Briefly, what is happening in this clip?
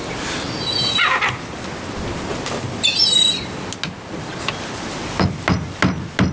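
Rubber mallet knocking on a teak bench's broken top back rail, tapping the split rail back into line.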